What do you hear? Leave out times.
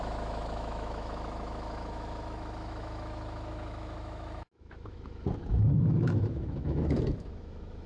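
Hyundai Grand Starex van's engine idling steadily.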